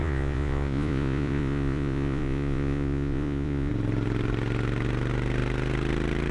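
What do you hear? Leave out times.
Royal Enfield Interceptor 650's parallel-twin engine through its stock exhaust, heard from on the bike while riding, its pitch rising and falling with the throttle and dipping briefly a few times.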